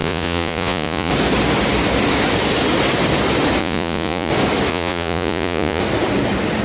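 Lionel O-gauge model trains running on three-rail track: a steady rolling rumble and hiss of wheels on the rails. It grows a little louder as a green passenger train passes close by.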